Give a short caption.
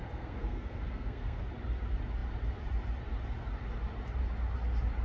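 Steady low rumble with a hiss of background noise, and a few faint high ticks.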